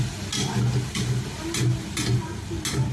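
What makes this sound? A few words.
stir-frying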